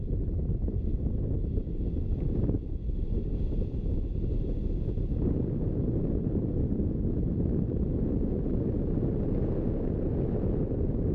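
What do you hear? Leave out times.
Airflow buffeting a hang glider's wing-mounted camera microphone in flight.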